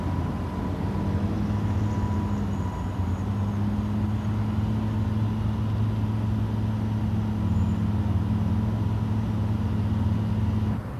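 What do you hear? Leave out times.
A motor vehicle engine running steadily with a low, even hum.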